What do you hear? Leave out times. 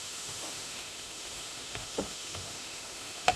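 Tomato sauce sizzling in hot oil in a nonstick frying pan.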